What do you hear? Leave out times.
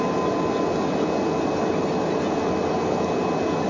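Steady roar of airflow and jet engines inside an Airbus A320 cabin during descent.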